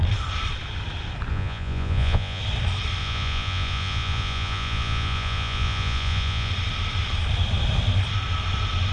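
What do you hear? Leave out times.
Wind rushing over a GoPro's microphone during parachute canopy flight.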